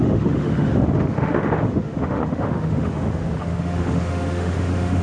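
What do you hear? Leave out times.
A vehicle's engine running steadily as it drives along a road, with wind buffeting the microphone.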